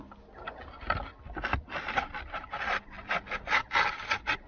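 A replacement roof slate scraping against the surrounding slates as it is pushed up into place: a run of short, rough scrapes that come quicker and louder from about a second in.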